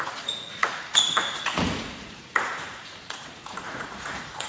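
Table tennis rally: a celluloid/plastic ball clicking off bats and the table in an irregular run of sharp pocks, ringing in the hall, with two short high squeaks near the start.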